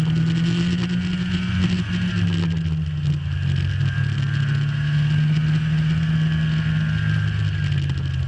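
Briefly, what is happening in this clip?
Snowmobile engine running at speed along a trail.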